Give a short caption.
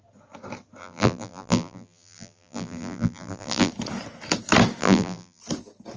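A cardboard shipping box being opened by hand. First a blade scrapes through the packing tape in short strokes.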